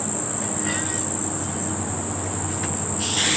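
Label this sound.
spray can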